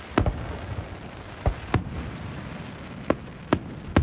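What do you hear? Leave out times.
Aerial fireworks shells bursting some way off.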